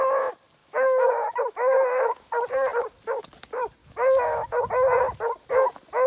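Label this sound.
beagle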